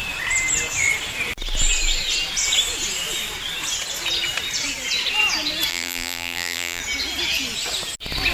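Woodland birds singing and chirping, many short calls overlapping. A brief low rumble comes about one and a half seconds in, and a louder one near the end.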